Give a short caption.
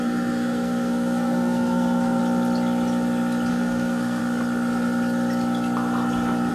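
Aquarium pump giving a steady electric hum, with water bubbling from the tank's air stone.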